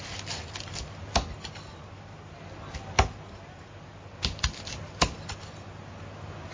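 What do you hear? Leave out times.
Chinese cleaver chopping through crispy-skinned roast pork belly onto a thick wooden chopping block: about ten sharp, irregularly spaced chops, some in quick pairs.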